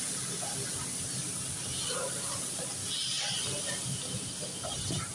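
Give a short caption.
Diced chicken sizzling in hot ghee in a metal wok, a steady hiss.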